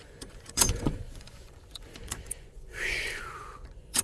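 Metal clinks and rattles of a galvanized steel slide-bolt door latch and its snap hook being unfastened by hand, with a louder clack about a second in and a short scrape near the end.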